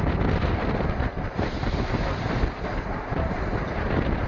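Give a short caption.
DR1A diesel multiple unit running at speed, heard through an open window: a steady rumble of the moving train with its wheels clicking and clattering over the rail joints.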